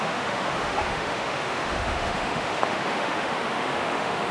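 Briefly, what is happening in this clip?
Steady rush of a shallow river running over a rocky cobble bed.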